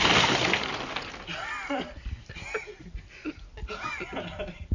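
A bucket of ice water crashes down over a seated person, a loud splashing rush that dies away after about a second. Short breathless cries and laughs from the drenched man follow.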